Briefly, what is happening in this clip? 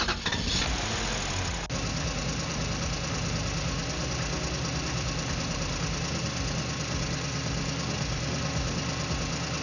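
Tractor engine running steadily at idle, a low even chug with a slow rhythmic pulse.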